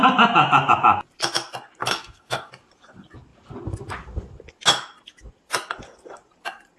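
A man laughing, then a metal spoon clicking and scraping against a small ceramic bowl several times as a child eats from it.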